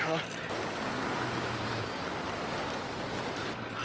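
Steady wash of wind and water noise around a small open boat on choppy water.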